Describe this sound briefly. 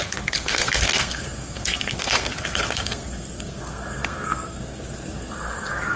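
Plastic instant-noodle packet crinkling and rustling in the hand in several bursts.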